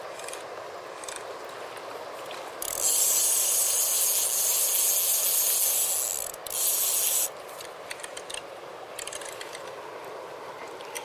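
A fly reel's click-pawl ratchet buzzing fast for about four seconds, with a brief break near the end, as a hooked fish pulls line off the reel. Under it, the steady rush of the river.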